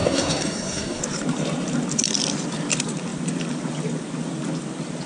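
Soft handling noises close to the microphone, with two short clicks about two and two and a half seconds in, over a faint steady hum.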